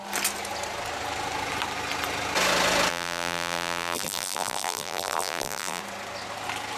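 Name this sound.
crushing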